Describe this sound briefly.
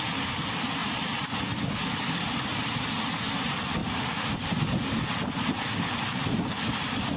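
Floodwater rushing out of a concrete culvert and churning into whitewater across a rock-lined channel, a steady roar with wind buffeting the microphone.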